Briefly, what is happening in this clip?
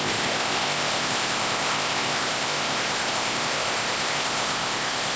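Loud, steady rush of a 100-foot waterfall pouring over rock.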